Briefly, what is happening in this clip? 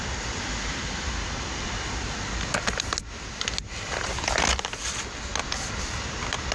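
Scattered sharp clicks and taps of fishing tackle being handled while a lure is swapped.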